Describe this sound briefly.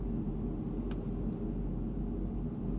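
Steady low rumble inside the cabin of a Boeing 737-500 as it is pushed back from the gate.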